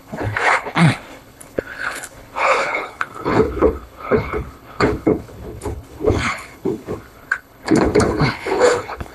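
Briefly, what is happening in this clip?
Irregular rubbing, scraping and knocking of metal parts on a VW Beetle front beam's trailing arm, as a part is worked and wiggled by hand. The part is binding and won't seat.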